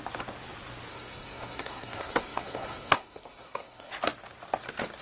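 Product wrapping being peeled and crinkled by hand, giving irregular crackles and small clicks, with one sharp snap about three seconds in.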